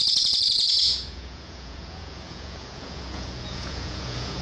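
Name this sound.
crested jay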